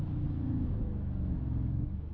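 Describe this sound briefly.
Dodge Charger R/T's 5.7-litre Hemi V8 exhaust heard from inside the cabin, its active exhaust valve held open in Track mode. The engine note falls through downshifts as the car slows.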